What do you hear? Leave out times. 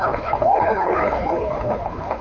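Several people's voices calling out and chattering across an outdoor softball field, overlapping and not close enough to make out words.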